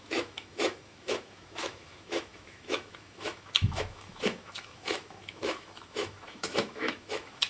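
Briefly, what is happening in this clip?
Close-up chewing of crunchy raw celery.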